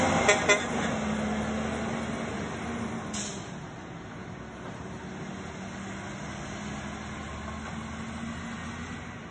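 Garbage truck horn giving two short toots, then the side-loading garbage truck's engine running steadily and slowly fading as it pulls away.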